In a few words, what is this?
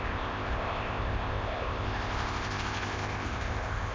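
vehicle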